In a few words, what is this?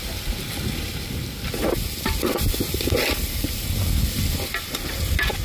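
cooking pot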